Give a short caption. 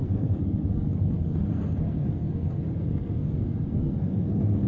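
Car wash air-dryer blowers running, a loud steady rushing drone of air blasting over the vehicle, heard from inside the car's cabin.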